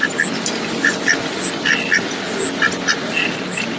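Domestic ducks quacking softly in short, scattered calls, a few each second.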